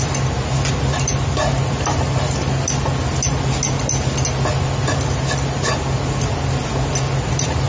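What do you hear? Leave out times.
Wooden spatula stirring and scraping a mashed potato and onion filling in a nonstick frying pan.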